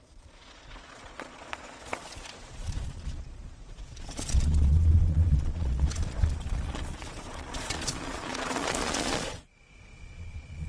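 Mountain bike rolling over dirt and gravel trail, a crunching, rattling noise with scattered clicks of stones and a low rumble that swells about halfway through. It cuts off suddenly near the end, leaving a quieter background with a steady high-pitched whine.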